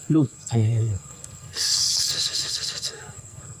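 A high, steady cricket-like insect trill runs throughout. About two seconds in, a hiss lasts a little over a second, with a short exclamation from the angler before it.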